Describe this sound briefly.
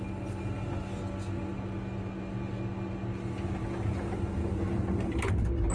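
Class 334 electric train running, heard from the gangway end of the carriage: a steady low hum with faint higher traction-motor whine.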